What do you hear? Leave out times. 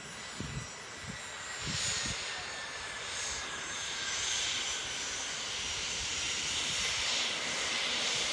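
The twin Pratt & Whitney Canada PW615F turbofans of a Cessna 510 Citation Mustang business jet whine and hiss as the jet taxis toward the microphone, growing steadily louder.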